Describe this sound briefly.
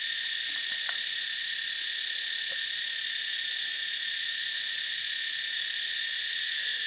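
Steady chorus of insects, several high-pitched trills layered together.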